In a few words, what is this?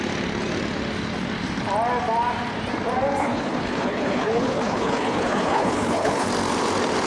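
go-kart engine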